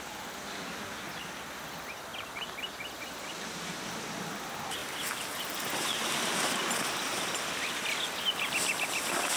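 Steady outdoor rushing noise with a few short runs of bird chirps over it.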